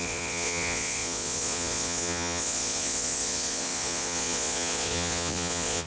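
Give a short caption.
Metro-North M8 electric multiple unit rolling into the station and slowing to a stop, with one long steady high-pitched squeal from the wheels and brakes that ends as the train halts.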